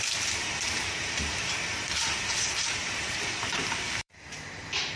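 Metal spoon tapping and scraping a few times on a paratha on a hot tawa while ghee is spread over it, over a steady low hiss. The sound cuts out for a moment about four seconds in and comes back as a quieter room tone with one more click.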